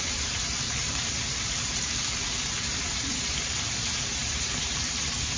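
Scallops frying in butter in a nonstick frying pan, a steady sizzle. The pan is wet with moisture cooking out of the scallops, so they sputter in their own water rather than searing dry.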